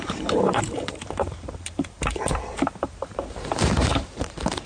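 Handling noise of cables and plastic connectors being plugged in and pushed into a car's centre console: scattered sharp clicks and knocks with rustling between, the loudest about a second in and again near four seconds.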